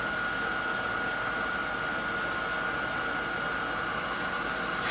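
Steady running noise inside a moving Twilight Express sleeper-train carriage: an even hiss with a faint steady high tone, and no distinct knocks or wheel clicks.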